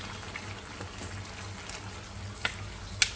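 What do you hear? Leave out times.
Water running, over a steady low hum.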